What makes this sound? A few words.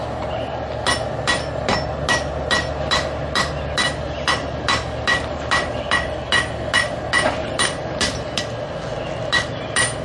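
hammer on anvil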